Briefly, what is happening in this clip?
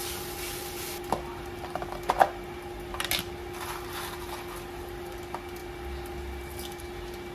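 Fried rice sizzling faintly in a pan as it is stirred.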